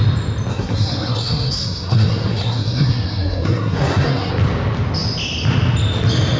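Basketball game play in a gym: the ball bouncing on the court in repeated thuds, with many short high sneaker squeaks on the floor.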